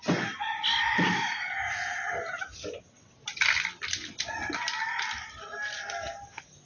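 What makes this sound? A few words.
rooster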